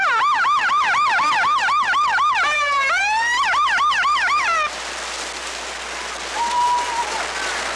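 A siren sounding the start of the swim: a fast yelp of about three rising-and-falling sweeps a second that changes to slower, longer wails and cuts off suddenly about five seconds in. After that comes an even rushing noise of surf and splashing.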